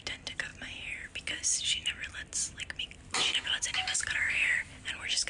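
A young woman whispering close to the microphone, in continuous hushed speech.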